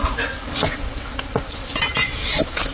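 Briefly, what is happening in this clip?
Irregular clicks, knocks and clatters, like utensils and objects being handled.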